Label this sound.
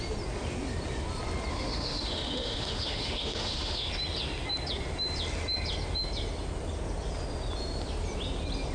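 wind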